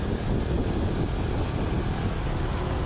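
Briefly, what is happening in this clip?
Motorbike riding along a road in traffic: steady engine and road noise with a constant low wind rumble over the microphone.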